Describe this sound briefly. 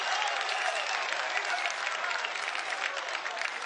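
Stadium crowd clapping and shouting in celebration of a goal, with many separate claps heard over the voices. The noise slowly dies down.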